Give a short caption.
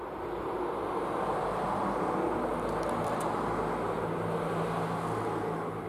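Outdoor rushing engine noise from a passing vehicle, with a low steady hum.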